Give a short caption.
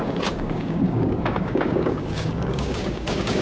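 Small-arms gunfire, rifle and machine-gun shots. Scattered shots come first.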